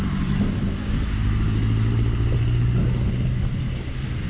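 Tazer Mini electric scooter riding through night traffic: steady road and wind rumble with a low hum that is strongest in the middle.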